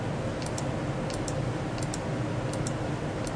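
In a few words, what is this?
computer mouse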